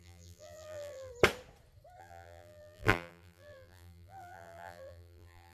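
Two sharp chopping strikes about a second and a half apart, among repeated short calls of chickens.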